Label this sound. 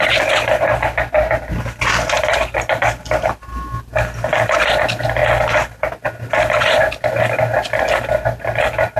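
cat toy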